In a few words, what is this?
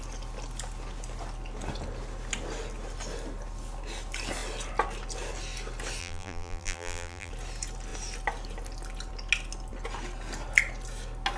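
chopsticks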